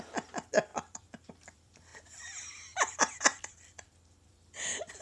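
A person laughing quietly in quick, short breathy bursts, with a louder cluster of laughs about three seconds in and a breathy exhale near the end.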